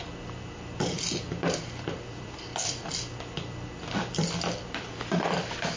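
Plastic stacking rings rattling and knocking inside a clear plastic bin as it is handled and set down, a string of irregular sharp clacks.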